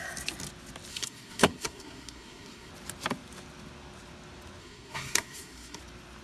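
Small parts and tools being handled in a car's engine bay: a few sharp clinks and knocks, the loudest about one and a half seconds in, then pairs around three and five seconds in, over a faint steady hum.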